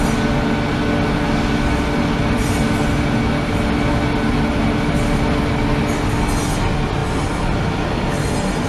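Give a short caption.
Ultrasonic cleaning tank running with its liquid circulating.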